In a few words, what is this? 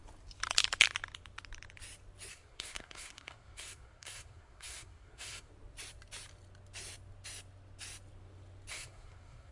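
spray can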